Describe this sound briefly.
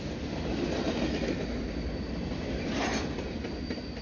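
Freight cars rolling past at close range: steady noise of steel wheels on rail.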